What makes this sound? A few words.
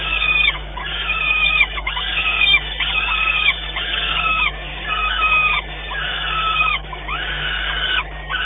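falcon chick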